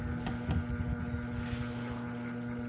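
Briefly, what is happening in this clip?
A steady machine hum with a constant low tone, with scattered light clicks of a spoon and fork on plates.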